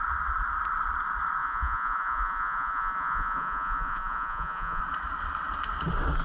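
Dirt bike engine idling, heard muffled as a low uneven rumble with a steady hiss over it. About six seconds in, the low rumble grows as a second vehicle pulls up close.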